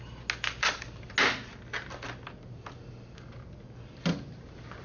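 Plastic retaining clips on a Frigidaire air conditioner's front grille snapping as they are pulled back to release the control panel: a quick run of sharp clicks, the loudest about one and a half seconds in, then a single knock about four seconds in.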